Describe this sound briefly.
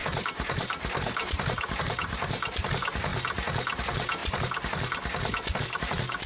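International Harvester Type M 3 HP hit-and-miss engine running, a steady rapid mechanical clatter of firing and valve gear. It is running with its crankcase breather stuck.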